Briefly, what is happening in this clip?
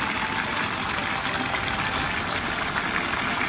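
Rice boiling in mutton stock for yakhni pulao in an open pot: a steady bubbling and crackling of liquid at a rolling boil.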